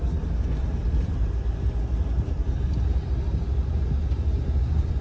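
Steady low rumble of a moving bus, engine and road noise heard from inside the passenger cabin.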